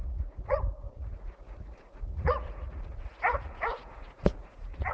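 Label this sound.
dog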